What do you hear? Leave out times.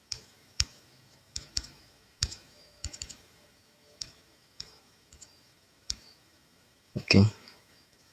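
About fifteen faint, irregularly spaced clicks from fingertip taps on a phone touchscreen, pressing the arrow buttons one tap at a time.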